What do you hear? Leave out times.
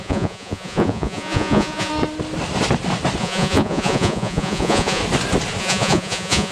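Passenger train running at speed, heard from a coach window: a steady rumble with wheels clattering over the rail joints.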